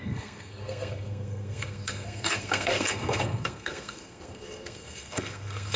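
Small metal hand hoeing tool scraping and digging through potting soil, with several sharp clicks of metal against the pots.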